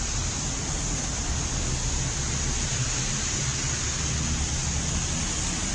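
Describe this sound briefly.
Steady hiss of rain and traffic on a wet street, with a low hum underneath.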